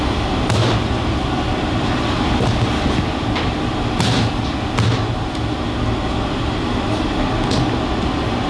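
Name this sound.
noodle dough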